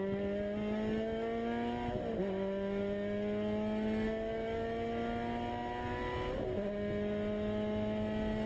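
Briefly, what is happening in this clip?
Toyota 86 race car's 2.0-litre flat-four engine under hard acceleration on track, heard from inside the cockpit: the engine note climbs in long pulls broken by gear changes.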